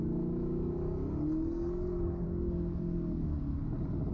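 Chevrolet Camaro's 6.2-litre LT1 V8 heard from inside the cabin while driving, its engine note climbing under acceleration over the first two seconds, holding, then falling away about three and a half seconds in.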